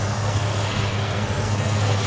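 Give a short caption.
Aerospatiale AS332L1 Super Puma helicopter running on the ground, its turbine engines and main rotor turning steadily.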